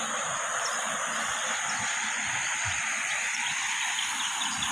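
Rural roadside ambience: a steady high insect drone with a few faint bird chirps, over an even rush of noise and irregular low rumbles on the microphone.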